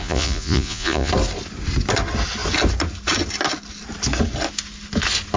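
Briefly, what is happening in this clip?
Irregular clicks, knocks and rubbing of tap parts and tools being handled during work on a mixer tap.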